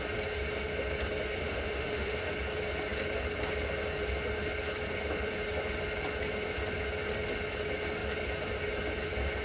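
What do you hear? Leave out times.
Homemade glass lathe running steadily, its drive giving a constant whine over a low hum, with the steady hiss of a gas torch flame heating the spinning glass tube.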